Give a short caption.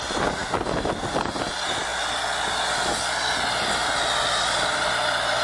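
Tümosan tractor's diesel engine running steadily under load as it pulls a tiller through the field.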